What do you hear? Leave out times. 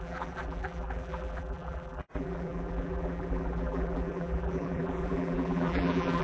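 A train rumbling past.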